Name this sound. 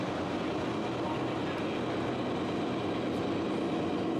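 RC truck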